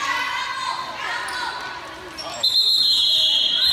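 Basketball game in a gym: spectators shouting and a ball being dribbled on the hardwood floor. A little after halfway, a long, shrill, high-pitched sound sets in and is the loudest thing heard.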